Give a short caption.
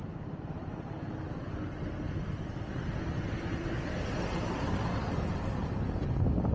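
Motorcycle on the move: a steady low engine rumble under wind and road noise, slowly growing louder.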